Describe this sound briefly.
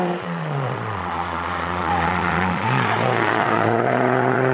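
Sprint race cars driven hard past the roadside, one after another: engines revving up and dropping back several times through gear changes and lifts.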